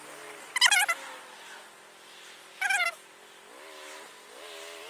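Kawasaki ER-6n parallel-twin motorcycle engine heard from the rider's helmet, revving up and dropping back several times as it goes through the gears, its pitch raised by the sped-up footage. Two short, loud, high-pitched squeals cut through about one second and three seconds in.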